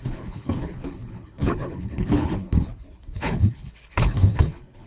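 1/18-scale ECX Torment RC short course truck tumbling over dirt and rock, heard from a camera mounted on the truck. About half a dozen uneven thumps and scrapes as the body hits the ground, with rough rumbling in between.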